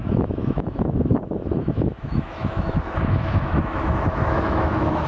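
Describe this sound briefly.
Wind buffeting the microphone beside a road.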